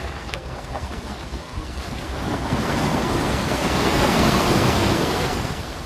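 Water washing and splashing against shoreline rocks, swelling about two and a half seconds in and fading again near the end, with wind buffeting the microphone.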